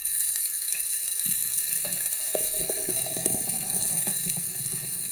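Sausages sizzling on a grill: a steady hiss with fine crackling.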